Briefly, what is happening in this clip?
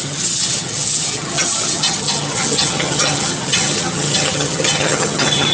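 Fried paneer cubes sizzling in hot oil in a wok on a gas burner, while a metal ladle scrapes and knocks against the pan as the cook stirs and tosses them. The hiss of the frying is steady, broken by many short clicks of the ladle.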